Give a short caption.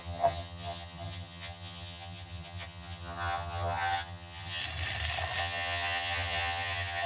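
Chopped peppers going into a small camping pot over a gas canister stove and sizzling.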